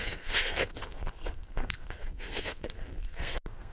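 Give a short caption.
Close-miked crunching and chewing of crispy battered fried chicken.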